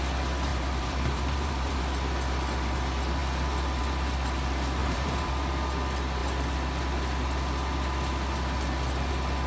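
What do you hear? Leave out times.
Miniature ride-on train locomotive's engine running steadily while the train rolls along, with a steady low drone and a faint constant whine, and a couple of light clicks from the track.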